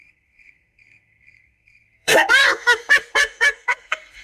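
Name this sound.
cricket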